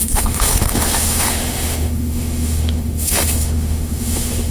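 Handling noises on a sandy, rocky lake bank: a few sharp knocks and crunches in the first second and one more about three seconds in, over a steady low hum.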